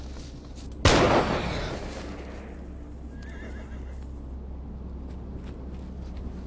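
A single loud bang about a second in, ringing out and dying away over about a second, over a steady low rumble.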